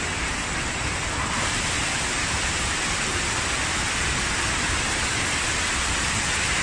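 Water pouring steadily from an overhead water-curtain fountain and splashing into a pool, an even rushing hiss.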